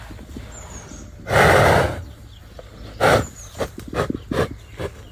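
A bull snorting: one long, forceful blast of breath about one and a half seconds in, a shorter sharp one about a second later, then a run of short, quick breaths, about three a second.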